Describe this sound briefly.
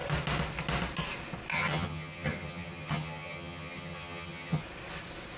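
Wooden spoon stirring sauce in a metal saucepan, knocking and scraping against the pot's sides and bottom in two spells of quick clatter.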